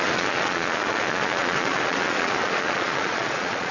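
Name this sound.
applause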